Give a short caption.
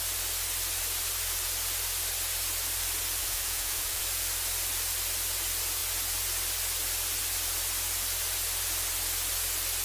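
Loud, steady hiss of static over a strong low electrical hum, unchanging throughout: noise on the live cam's audio feed.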